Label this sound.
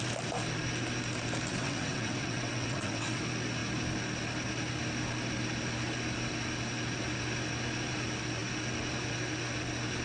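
touchpad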